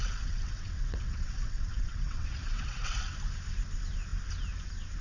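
Outdoor ambience: a steady low wind rumble on the microphone under a faint high insect trill, with two soft swishes about three seconds apart.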